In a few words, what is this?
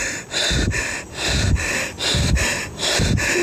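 breathing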